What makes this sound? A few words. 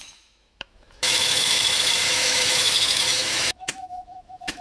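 whistling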